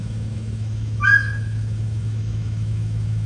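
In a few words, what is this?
animal yelp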